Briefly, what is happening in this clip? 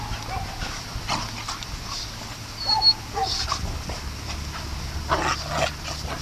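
Several dogs play-fighting.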